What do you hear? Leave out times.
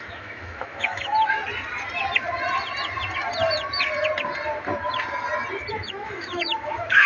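Young chickens and quail calling together.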